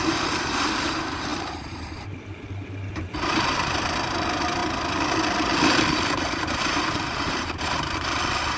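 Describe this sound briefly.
A gouge cuts a spinning bowl blank of glued colored pencils and epoxy on a wood lathe: a continuous scraping cut over the lathe motor's hum.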